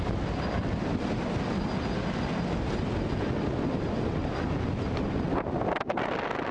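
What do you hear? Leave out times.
Strong wind buffeting a camera microphone on an open boat deck.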